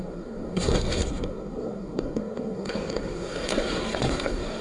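Footsteps shuffling and crunching through dry fallen leaves on the forest floor, with rustling and small crackles, and a single sharp crack about four seconds in.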